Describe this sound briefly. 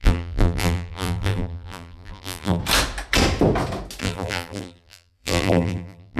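Hammer blows on wooden wall framing as a stud and cross member are knocked loose.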